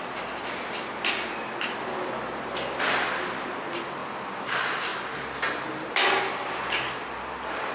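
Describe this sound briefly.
Irregular metal clanks and knocks as the sheet-metal parts of a packaging machine's tail frame are handled and fitted together.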